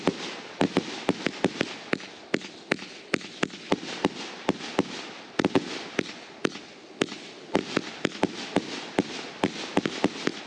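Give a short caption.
A Woah Nelly 49-shot fireworks cake firing loudly.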